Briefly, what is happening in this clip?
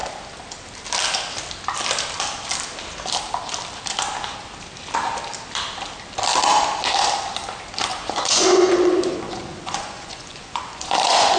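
A Doberman tearing at and chewing a whole raw turkey carcass: irregular wet crunches, snaps and tearing.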